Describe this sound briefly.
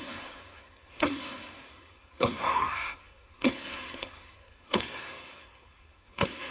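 Sledgehammer blows on a steel splitting wedge driven into a hard ash log.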